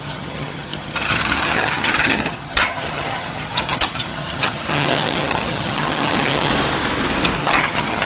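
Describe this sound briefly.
Aggressive inline skates rolling over pavement in stretches, with many sharp clacks and knocks as skates land and strike a metal rail.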